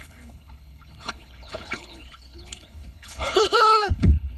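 A man's excited cry, a drawn-out whoop with rising and falling pitch about three seconds in, while he fights a large chain pickerel on a spinning rod. Under it runs a low steady rumble, with a few light clicks of handling noise.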